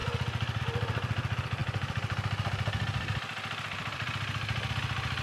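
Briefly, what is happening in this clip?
KTM 390 Duke's single-cylinder engine idling steadily.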